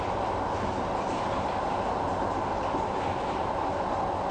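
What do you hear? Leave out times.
Tram running along the line: a steady, loud rumble of wheels on rail and traction equipment, with occasional faint clicks.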